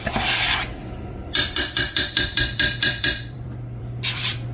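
A utensil scraping a thick, creamy mixture out of a mixing bowl, then a quick run of about a dozen ringing taps against the bowl, roughly six a second, to knock off what sticks.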